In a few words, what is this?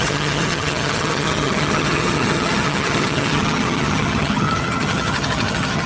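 tractor engine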